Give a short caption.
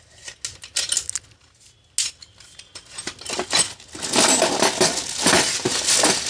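A few light clinks and knocks of steel chisel bits being handled in a plastic tool case.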